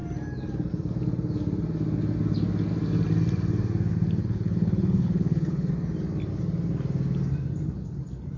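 A passing motor vehicle's engine: a low hum that grows louder toward the middle and fades about seven and a half seconds in.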